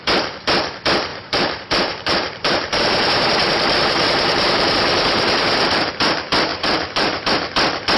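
Very loud gunfire: single shots fired at an even pace of about two and a half a second, then a continuous automatic burst lasting about three seconds, then evenly paced single shots again.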